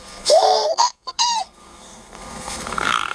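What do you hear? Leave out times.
An eight-month-old baby laughing in repeated short bursts, with high squeals that rise and fall in pitch.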